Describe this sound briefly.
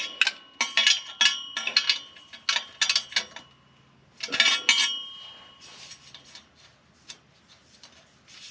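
Metal pieces clanking and clinking together, many quick strikes with short ringing notes.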